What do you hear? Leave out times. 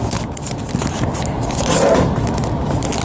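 A phone camera being picked up and repositioned by hand.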